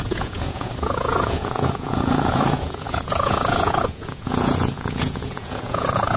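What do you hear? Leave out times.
Domestic cat purring close to the microphone.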